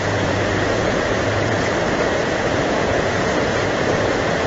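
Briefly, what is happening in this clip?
Steady rushing outdoor background noise.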